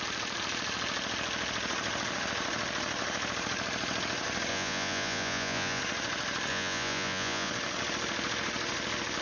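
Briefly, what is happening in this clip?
LEGO overhead-cam vacuum engine running under its own power on vacuum suction: a steady mechanical clatter over a rushing hiss of air.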